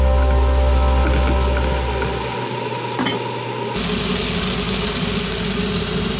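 Chopped tomatoes sizzling softly in hot mustard oil in a nonstick frying pan, stirred with a silicone spatula, as they cook down with salt toward a mushy gravy. A light knock about halfway through.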